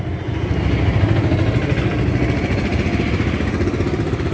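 A Bajaj scooter's single-cylinder engine idling steadily, cut off abruptly near the end.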